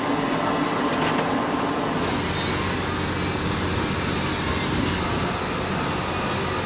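Steady outdoor flight-line noise: an even hiss and hum of distant aircraft engines running, with a faint high steady whine.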